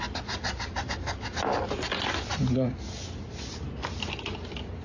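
Pencil writing on paper: a quick run of short scratchy strokes, about eight a second, with one louder tap of the pencil a little after a second in.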